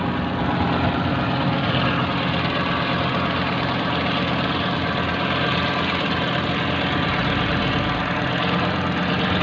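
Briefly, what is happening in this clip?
Simulated diesel ship-engine sound for an RC boat, running steadily like a heavy engine at low revs.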